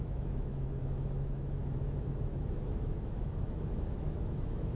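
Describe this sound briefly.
Inside the cabin of a BMW 116i F20 accelerating at speed: its engine drones steadily under load, mixed with constant wind and tyre noise.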